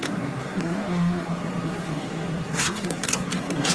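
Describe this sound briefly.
A cat eating canned cat food from a foam takeaway box as chopsticks work the food in the box.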